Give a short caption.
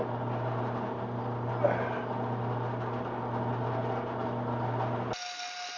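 A few light clicks and knocks.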